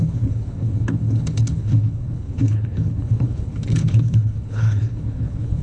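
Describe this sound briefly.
Ratchet wrench on a socket extension clicking in short, irregular runs as a bolt is turned, with light metal clinks of the tool, over a steady low hum.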